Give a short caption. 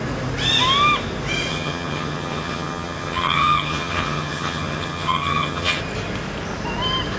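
Long-tailed macaque coo calls.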